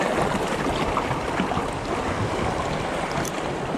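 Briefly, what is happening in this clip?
Steady wind and water lapping, with a few scattered faint light ticks.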